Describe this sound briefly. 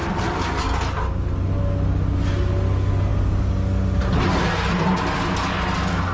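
Diesel engine of a scrap material handler running steadily, heard from inside its cab, with stretches of rough hydraulic and scrap-metal noise as the grapple works the pile.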